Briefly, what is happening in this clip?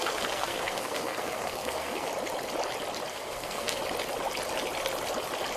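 Steady trickle of running water, as in a bath ambience, going on evenly with a few slightly louder swells.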